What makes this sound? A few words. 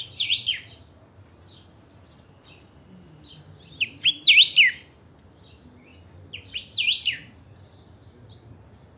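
saltator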